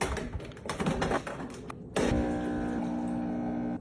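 Small clicks and clatters of things being handled on a hard surface, then a sharp clack about two seconds in and a small kitchen appliance starting up with a steady electric hum that cuts off suddenly near the end.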